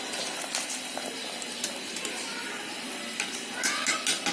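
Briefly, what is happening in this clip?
Pasta frying in hot oil with a faint, steady sizzle.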